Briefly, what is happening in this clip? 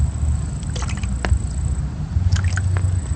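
Muddy water sloshing and dripping as a plastic plate is swirled and dipped in a plastic bowl of water, with scattered small splashes and light taps.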